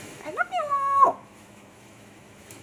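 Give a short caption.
African grey parrot vocalizing.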